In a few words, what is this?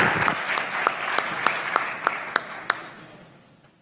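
applause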